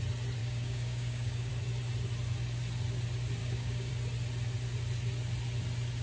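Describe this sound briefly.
Steady low motor hum with a constant airy hiss, unchanging throughout.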